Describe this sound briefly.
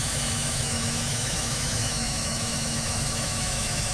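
Cordless drill with a twist bit boring through a wooden wall stud.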